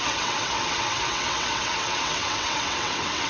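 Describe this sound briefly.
Sawmill saw running with a steady, even noise and a faint constant whine.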